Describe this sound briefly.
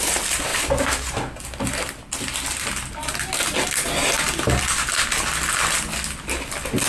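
Tape-wrapped plastic courier mailer being slit with a utility knife and torn open by hand: irregular crinkling and crackling of the plastic.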